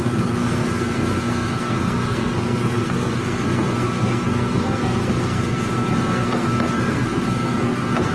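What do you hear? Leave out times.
Electrofreeze batch freezer running while discharging Italian ice, its motor and dasher turning to push the frozen batch out through the door chute. A steady hum with a thin whine above it.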